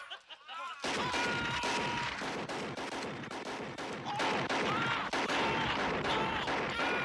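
Men laughing, then about half a second in several guns, mainly shotguns, open fire together in a rapid, continuous volley that keeps going without a break, with voices mixed in.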